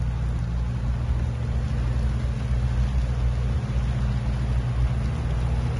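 Yamaha WaveRunner jet ski's engine running steadily at low speed, a continuous low drone.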